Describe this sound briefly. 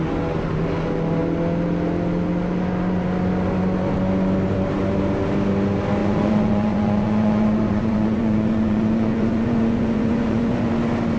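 Turbocharged CA18DET 1.8-litre four-cylinder of a 1991 Nissan 200SX S13 with a 3-inch exhaust, loud under load as the car is driven hard.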